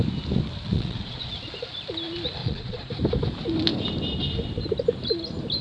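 Domestic pigeons cooing, a string of short low coos one after another, with faint high chirping of small birds over them.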